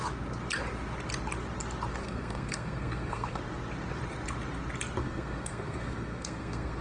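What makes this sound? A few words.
spoon and eating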